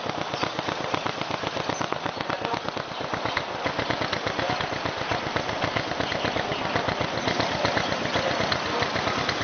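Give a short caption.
A small motorcycle engine idling, heard close to the exhaust tailpipe, with a fast, even putter of exhaust pulses.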